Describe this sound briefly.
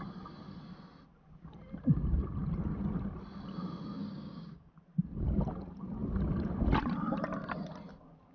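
Underwater breathing through a diver's scuba regulator.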